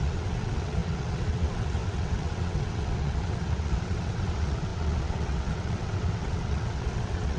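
Steady rushing of water pouring over a dam spillway, starting suddenly a moment in.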